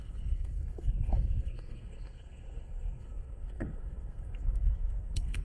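Wind rumbling on the microphone of a shoulder-mounted camera as a bicycle rolls along, with a few faint bird chirps about one and a half seconds in and two sharp clicks near the end.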